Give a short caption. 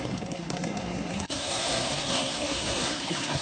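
Two-stroke chainsaw running at high revs while cutting through a large log. The engine's pitch sags and recovers as the chain bites into the wood.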